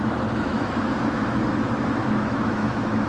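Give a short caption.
DAF LF 180 truck's four-cylinder diesel engine idling steadily, a constant hum with a steady whining tone over it.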